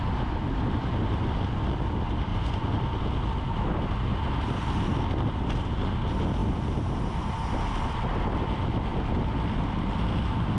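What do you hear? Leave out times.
Wind rushing over a GoPro's microphone as a bicycle is ridden at race speed, a steady heavy rumble with a thin steady whine underneath.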